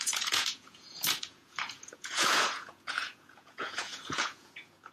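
Plastic snack packet of coated peanuts being pulled open by hand: a few irregular crinkling, rustling crackles, the loudest about halfway through.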